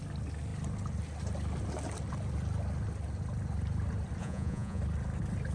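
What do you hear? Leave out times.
Outboard motor of a rigid inflatable boat running steadily at low speed, a low even rumble, with water trickling and splashing along the hull.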